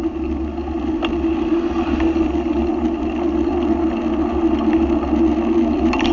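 Steady wind and road rumble on the microphone of an action camera riding on a moving bicycle, mixed with passing car traffic. Faint clicks come about a second in and near the end.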